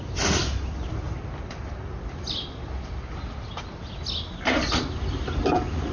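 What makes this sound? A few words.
knocks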